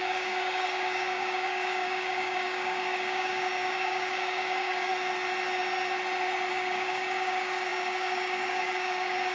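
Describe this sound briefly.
Embossing heat gun blowing steadily with a constant motor hum while it melts embossing powder on a stamped card.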